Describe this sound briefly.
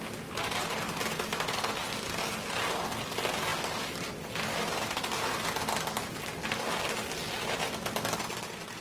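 Thin leather glove rubbing and pressing against a leather shirt, giving a leather creaking and crinkling.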